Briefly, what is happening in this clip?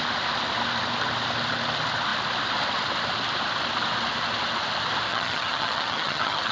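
Small waterfall pouring over rocks: a steady rush of falling water.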